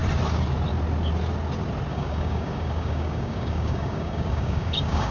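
A steady low hum with a constant background hiss, with a few faint brief higher sounds near the end.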